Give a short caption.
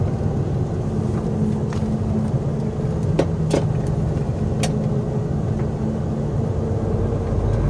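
Steady engine and road drone inside the cab of a heavy vehicle on the move.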